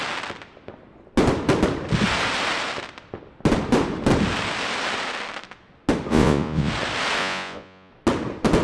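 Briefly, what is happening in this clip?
Fireworks going off.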